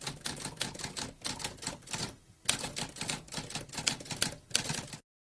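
Typewriter keys clacking in a rapid, uneven run of several strokes a second, with a short pause a little past two seconds in, stopping about five seconds in.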